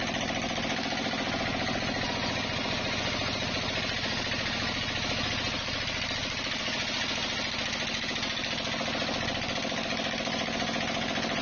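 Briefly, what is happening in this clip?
Band sawmill running, its vertical band saw blade ripping lengthwise through a log. It makes a loud, steady mechanical din of motor and blade, unbroken throughout.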